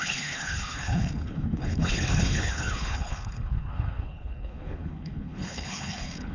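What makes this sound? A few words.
fishing reel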